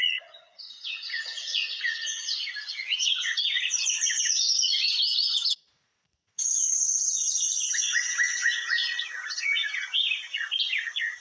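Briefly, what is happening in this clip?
Many small birds chirping, a busy chorus of short high calls and trills.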